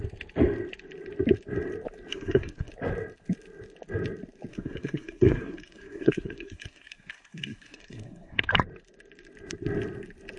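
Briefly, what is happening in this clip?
Underwater gurgling and water movement heard through an action camera's waterproof housing.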